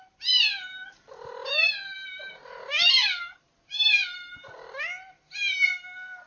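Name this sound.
cat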